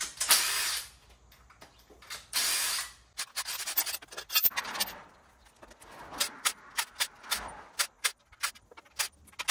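A power tool runs in two short bursts on the engine's fasteners, then comes a long run of separate sharp clicks and knocks from hand tools working on the engine.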